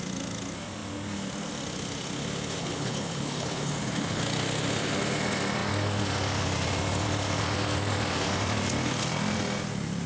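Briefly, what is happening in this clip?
Powersmart 144cc single-cylinder push mower engine running steadily under load while cutting grass.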